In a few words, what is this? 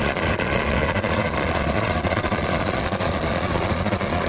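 motorcycle engine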